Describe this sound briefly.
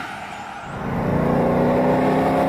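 Jeep Grand Cherokee's 5.7-litre Hemi V8 exhaust under hard acceleration, in several pulls whose pitch climbs and drops back at each upshift. The exhaust is first heard stock.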